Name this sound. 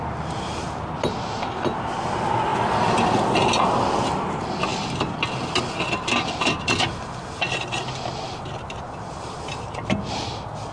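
wheel hub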